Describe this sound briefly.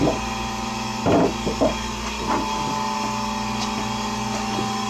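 Marine air conditioner running.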